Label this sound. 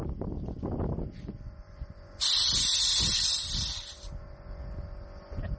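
air hose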